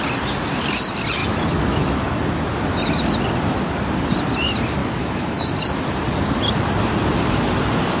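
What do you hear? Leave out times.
A flock of terns and gulls calling over steady surf and wind noise, with many short, high, chattering notes and rapid strings of calls.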